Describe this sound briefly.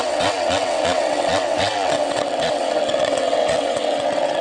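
Gasoline chainsaws cutting into large tree trunks.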